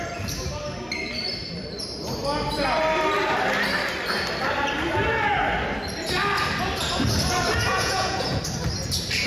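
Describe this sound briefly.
Basketball game sounds in a large gymnasium: the ball bouncing on the hardwood floor, amid the voices of players and spectators calling out.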